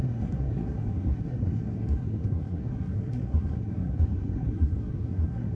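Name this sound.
jet engine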